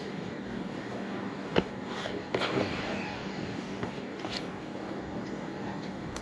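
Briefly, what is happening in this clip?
Scattered knocks, clicks and clatter of things being handled around a kitchen sink and its cupboard, over a steady hum.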